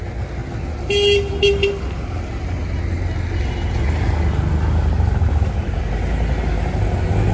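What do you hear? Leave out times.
Street traffic.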